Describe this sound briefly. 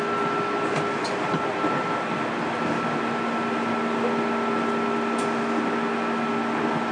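Running sound inside a JR 205 series electric train, heard aboard motor car MoHa 205-608: the MT61 traction motors hum at an even pitch over the rumble of wheels on rail, with the train at a steady speed.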